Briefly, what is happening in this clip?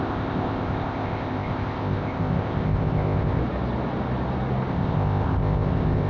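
Steady outdoor rumble of engines and traffic.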